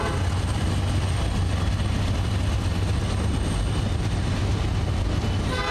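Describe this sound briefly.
Freight train rolling past close by: a steady low rumble of diesel locomotives and cars on the rails.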